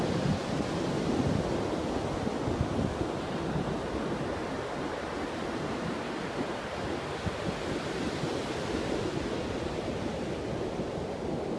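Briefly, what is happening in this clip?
Surf breaking on a sandy beach.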